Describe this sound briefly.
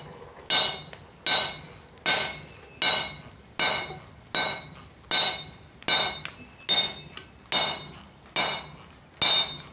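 Hand hammer forging a red-hot steel knife blade on an anvil.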